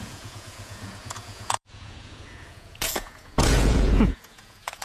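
A slingshot shot at a fish: a sharp snap about three seconds in, then a loud, gunshot-like boom lasting under a second.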